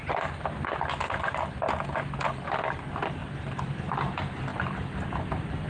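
Irregular quick clicks and scuffs, crowded together in the first half and sparser after, from a pit bull gnawing and tugging at a rope on dry dirt ground.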